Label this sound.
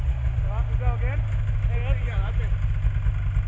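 snowmobile engine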